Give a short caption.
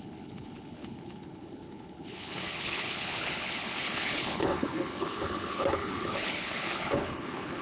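Cauliflower florets sizzling in a hot, oiled cast-iron skillet on a camp stove, with a few short clunks from the pan.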